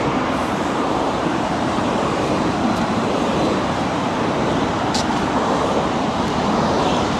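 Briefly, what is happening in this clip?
Steady traffic noise from cars on a city street, an even wash of sound with no single vehicle standing out.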